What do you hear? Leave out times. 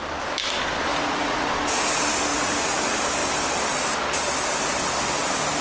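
Aerosol spray-paint can spraying in long steady hissing passes.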